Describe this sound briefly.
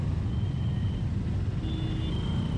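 Road traffic at a standstill: motorbike and auto-rickshaw engines idling in a dense low rumble.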